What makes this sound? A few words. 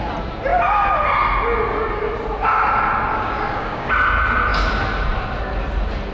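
dog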